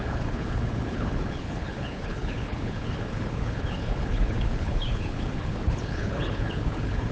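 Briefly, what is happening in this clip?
Small birds chirping in a series of short, high, scattered calls over a steady low background of outdoor noise.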